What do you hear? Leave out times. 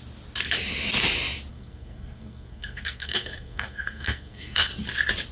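Loaded 7.62x39 brass cartridges clinking against each other as they are picked up and set down: many separate sharp metallic clicks, some with a short high ring, with a few soft rustles between them.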